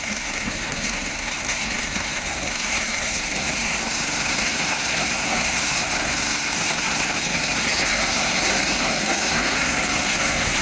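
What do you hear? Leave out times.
Diesel engine of a BCS self-propelled reaper binder running steadily while it cuts wheat.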